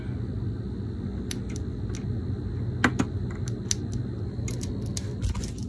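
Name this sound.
circuit board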